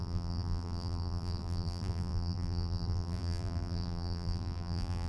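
Crickets chirping in an even rhythm, about two chirps a second, over a continuous high insect trill and a low outdoor rumble.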